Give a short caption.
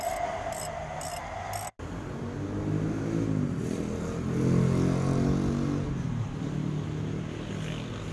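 A passing road vehicle in the background: its engine note swells and fades over steady street noise.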